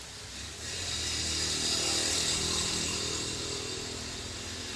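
A motor vehicle's engine running, swelling about half a second in and easing slightly toward the end.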